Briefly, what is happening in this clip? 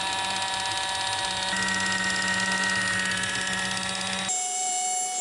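A battery-powered Kitchen Mama electric can opener running steadily, a motor whine as it travels around the rim of a can, cutting the lid off.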